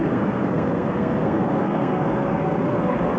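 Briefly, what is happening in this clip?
Paramotor trike's Fresh Breeze Monster engine and propeller running steadily in cruising flight: a constant drone with a steady hum, over rushing air.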